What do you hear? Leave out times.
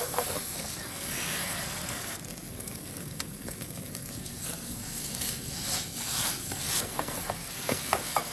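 Char kuey teow (flat rice noodles with prawns) sizzling hard in a hot wok as it is stir-fried.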